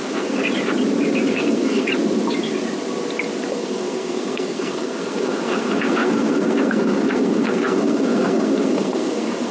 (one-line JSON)
{"title": "Kanaleneiland, Utrecht, The Netherlands - hydro + pot resonance", "date": "2014-03-12 14:57:00", "description": "Hydrophones in canal + stereo microphone", "latitude": "52.07", "longitude": "5.11", "altitude": "3", "timezone": "Europe/Amsterdam"}